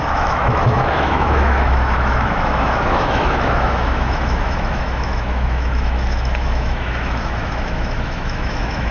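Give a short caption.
Road traffic passing close by, one vehicle after another swelling and fading, over a steady low hum.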